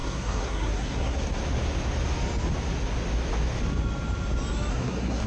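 Steady rush of water from a FlowRider surf simulator's pumped sheet wave pouring up the padded ramp, with wind rumbling on the microphone.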